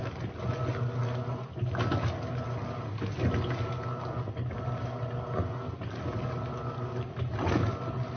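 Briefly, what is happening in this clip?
Electrolux LAC17 top-loading washing machine agitating a load of jeans with its impeller: a steady low motor hum under irregular sloshing and splashing of water and clothes churning in the drum.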